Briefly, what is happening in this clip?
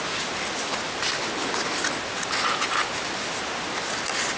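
Folded paper crinkling and rustling in the hands as origami shuriken modules are slotted together: scattered sharp crackles of stiff creased paper at irregular intervals over a faint rustle.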